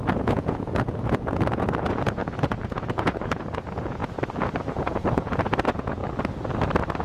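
Wind buffeting the microphone from a moving car, with the car's running and road noise underneath and frequent short crackles.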